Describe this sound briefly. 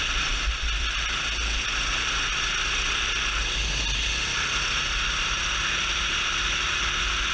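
Go-kart engine running at speed, heard through an onboard camera's microphone and largely covered by steady wind hiss and low buffeting; a faint engine note rises and falls through the corners.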